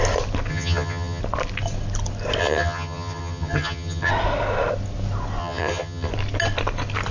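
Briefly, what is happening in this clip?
Close-miked chewing and slurping of rice noodles in beef-stew soup: wet mouth sounds and small clicks throughout.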